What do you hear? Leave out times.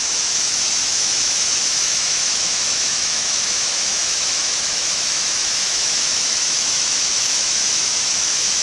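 Steady rushing of a large waterfall, white water cascading down over travertine terraces.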